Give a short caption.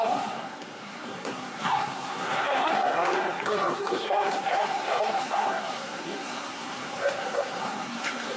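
Unintelligible shouting and calling voices of people at a water polo match, echoing in an indoor pool hall, with scattered sharp clicks and knocks.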